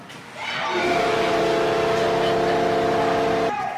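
A horn sounds one long steady note for a goal just scored, starting about a second in and cutting off sharply after about three seconds, with crowd cheering under it.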